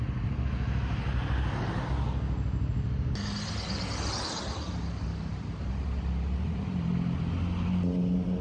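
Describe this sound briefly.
Slow-moving street traffic: engines of cars, a van and motorcycles running in a queue, with vehicles passing close by one after another.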